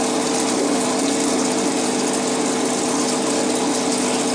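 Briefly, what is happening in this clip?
Aquarium pump humming steadily while water bubbles and trickles in the tank, with a few faint ticks.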